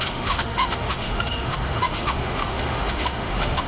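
Semi-trailer landing gear being hand-cranked: a quick, even run of clicks from the crank and its gearing, about four a second, over a steady low rumble.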